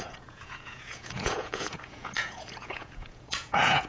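A person chewing a frozen strawberry and ice cream close to the microphone: soft crunching and wet mouth clicks, with a sharp click about two seconds in and a louder crunchy burst near the end.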